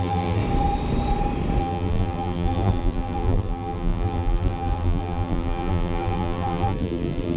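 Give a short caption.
Motorcycle engine running on the move through city traffic.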